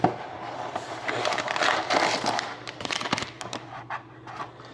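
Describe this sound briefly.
Plastic wrapping and a cardboard trading-card box being torn open and handled: irregular crinkling and rustling in stretches, with sharp clicks now and then.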